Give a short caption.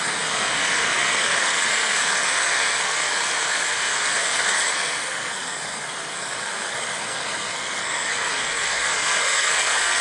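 Sea waves washing onto a sandy beach.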